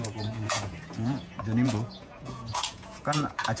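Small plastic zip-lock bags of tablet blister packs being handled on a table: crinkling with a few sharp clicks.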